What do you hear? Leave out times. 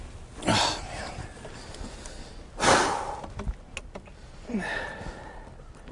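A man's heavy breathing.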